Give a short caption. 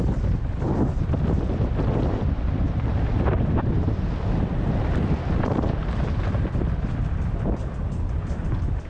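Wind buffeting the camera's microphone on a fast downhill mountain-bike run, with the tyres rolling over a dirt track and the bike clattering over bumps in many short knocks.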